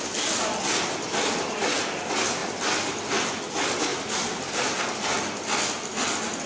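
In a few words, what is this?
label printing machine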